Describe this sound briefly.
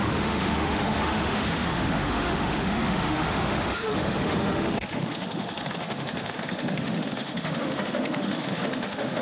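Diesel engines of a dump truck and a Keihatsu 921C crawler excavator running steadily.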